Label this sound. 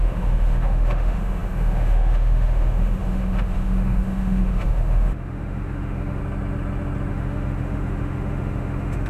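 diesel engine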